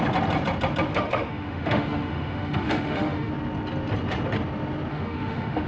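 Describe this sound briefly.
Hydraulic breaker on a Caterpillar 320B excavator hammering limestone in rapid, even blows over the excavator's steady engine.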